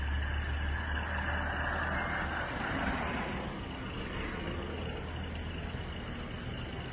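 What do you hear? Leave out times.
Outdoor street noise of road traffic.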